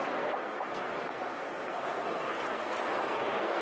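Escalator running under a rider: a steady mechanical noise, with voices in the background.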